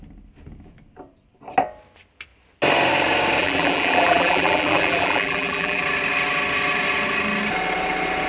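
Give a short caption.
Mini lathe motor running steadily while a twist drill in the tailstock chuck bores into the spinning workpiece, with high squeals from the cutting drill.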